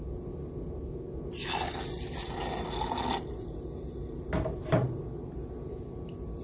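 Water poured into a glass blender jar of soaked millet, urad dal and rice for about two seconds, starting a second in, followed by two light knocks.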